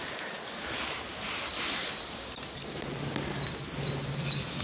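Small wood fire of split kindling and feather sticks burning, with three sharp snaps close together around the middle. A bird sings a quick run of repeated high notes near the end.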